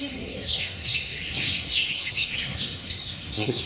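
Small birds chirping busily: short, high chirps that fall in pitch, several a second, without a break.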